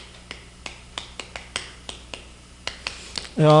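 Chalk clicking against a blackboard while writing, a run of short sharp taps about four a second. A man starts speaking near the end.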